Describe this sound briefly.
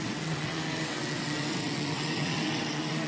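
A pack of 125cc two-stroke racing kart engines revving hard and easing off through the corners. Several engine pitches rise and fall over one another as the karts pass.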